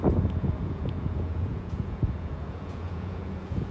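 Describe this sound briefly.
An air conditioner running on high: a steady low hum with a rush of air across the microphone.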